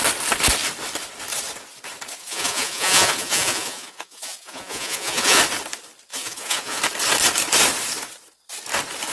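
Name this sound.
rustling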